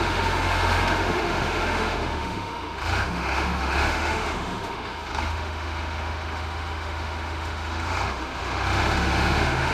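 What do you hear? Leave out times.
YTO Agri Master tractor's diesel engine running under load as its front dozer blade pushes earth and rocks. The engine note dips and shifts a few times as the load changes.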